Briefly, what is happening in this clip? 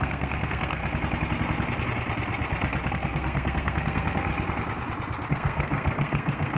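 Stationary diesel engine running with a fast, even exhaust beat.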